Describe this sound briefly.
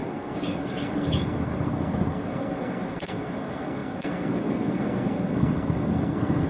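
Handling noise: a low rustle with three sharp clicks, the first a quick double and the last the loudest.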